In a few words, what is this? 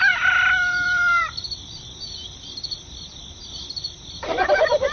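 rooster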